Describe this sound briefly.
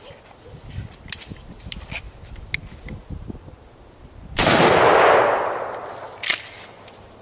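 Mossberg 500 pump-action shotgun: small clicks as shells are loaded.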